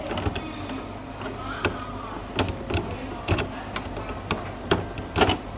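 Irregular sharp plastic clicks and knocks as original Epson ink cartridges are unclipped and pulled from an inkjet printer's cartridge carriage, about eight in all, with a louder one near the end.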